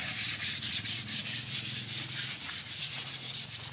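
Hand sanding of a concrete wall with 100-grit sandpaper, to smooth the surface for skim coat: scratchy back-and-forth strokes, about three or four a second, stopping just before the end.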